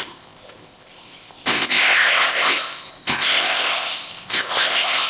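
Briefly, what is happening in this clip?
Digging in wet stream gravel with a bamboo-handled blade and bare hands: pebbles grating and clinking, with water sloshing.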